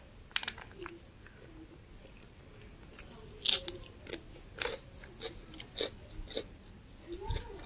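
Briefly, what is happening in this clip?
A person chewing a mouthful of rice and vegetables with green chillies, with irregular crunchy bites and wet mouth clicks.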